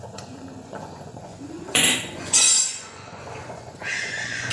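Steel ladle scraping and clinking against the inside of a metal pressure-cooker pot, with two loud scrapes about two seconds in. Metal clinks follow near the end as the pressure-cooker lid is handled.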